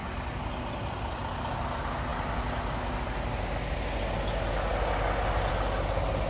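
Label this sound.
truck engine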